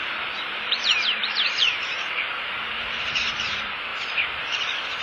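Bird chirps: a quick run of about five high whistled notes, each sweeping downward, about a second in, then fainter scattered chirps, over a steady background hiss.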